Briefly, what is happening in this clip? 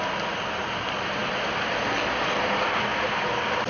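Steady outdoor street noise from road traffic, a constant hum with no distinct events.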